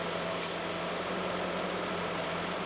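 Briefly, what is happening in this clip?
Diesel engine and hydraulics of a Komatsu PC400 high-reach demolition excavator running steadily under load as its demolition jaws crush concrete.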